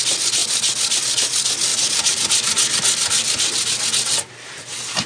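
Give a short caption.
An abrasive pad is rubbed quickly back and forth by hand over the freshly sprayed, still-soft lacquer of a guitar headstock, leveling it before buffing. The pad is an Abralon foam-backed pad.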